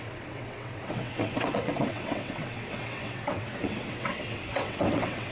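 Scattered clicks and short rustles of a clear plastic cupcake container being handled and taken from a refrigerator shelf, over a low steady hum.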